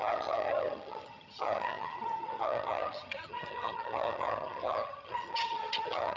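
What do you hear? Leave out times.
A young pit bull yipping and whining excitedly in play, a near-continuous string of pitched cries that waver up and down, with a few sharp knocks in between.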